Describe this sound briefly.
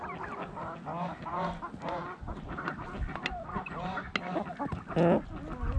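A flock of chickens feeding at close range.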